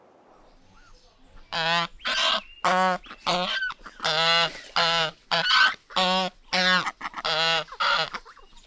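Domestic white geese honking: a run of a dozen or so short, loud honks in quick succession, starting about one and a half seconds in.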